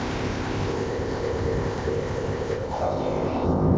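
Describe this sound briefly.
Hot-air balloon's double propane burner firing.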